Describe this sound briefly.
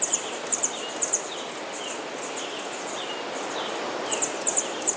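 Steady wash of Atlantic surf under a dawn chorus of birds giving many short chirps.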